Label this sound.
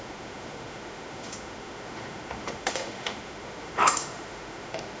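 wrench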